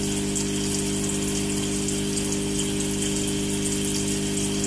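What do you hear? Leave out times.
Home aquarium equipment running: a steady hum from the pump or filter with an even hiss and fizz of moving water and bubbles.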